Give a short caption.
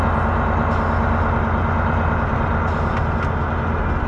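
Heavy truck's engine running steadily under way, a loud low drone heard from inside the cab.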